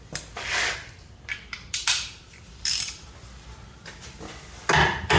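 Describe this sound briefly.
Hand ratchet and socket clicking on a tie rod end's castle nut, worked in short strokes to break the nut loose.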